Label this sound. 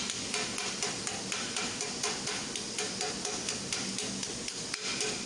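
hammer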